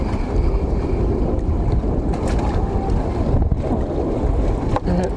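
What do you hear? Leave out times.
Wind buffeting the microphone on a small boat at sea, a steady low rumble.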